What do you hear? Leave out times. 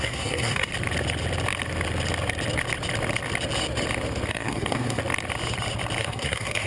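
Off-road vehicle engine running steadily while riding a rocky dirt trail, with a constant clatter from the rough ground.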